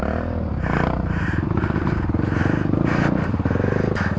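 Dirt bike engine running close by, its note wavering with the throttle in the first second and settling to a different steady pitch about four seconds in.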